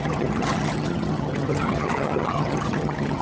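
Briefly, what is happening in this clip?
Water sloshing and lapping against the hull of a small boat under sail, with scattered small splashes.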